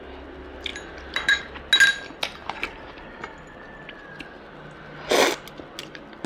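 Close-miked eating: wooden chopsticks clinking against a bowl and pan, with a few sharp ringing clinks about one and one and a half seconds in and smaller clicks between. A brief, louder noisy burst comes about five seconds in.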